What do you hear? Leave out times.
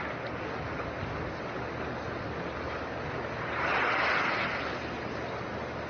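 Steady hiss of blue noise under soft ocean waves.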